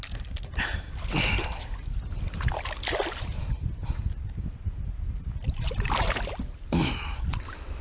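Lake water splashing and sloshing in a landing net beside a kayak as a small fish is handled in it by hand. The splashes come in irregular bursts about four times, over a steady low rumble.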